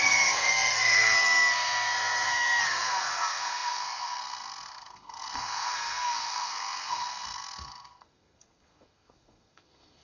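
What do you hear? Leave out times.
Vacuum cleaner's brushed universal motor, fed straight to its brushes from a variac, running at high speed with a loud whine that climbs and falls in pitch several times as the voltage is turned up and down, its brushes sparking at the commutator.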